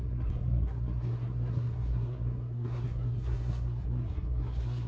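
Steady low droning hum from a running machine. Faint rustles and light knocks of parts and packaging being handled come a few times.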